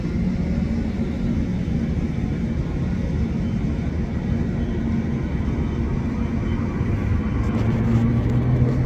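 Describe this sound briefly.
Jet engines of a taxiing Boeing 747 freighter, a continuous low rumble with a steady drone.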